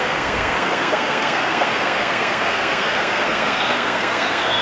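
River water flowing steadily, an even rushing, with two faint clicks about one and two seconds in.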